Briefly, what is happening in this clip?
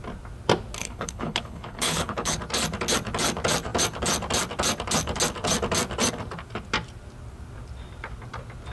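Small hand ratchet with a screwdriver bit clicking as it turns out the screws of a BMW motorcycle's plastic tank panel. Scattered clicks.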